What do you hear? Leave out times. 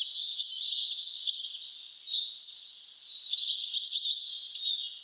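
A faint, continuous chorus of small birds chirping and trilling, many quick overlapping calls with no low sound beneath them.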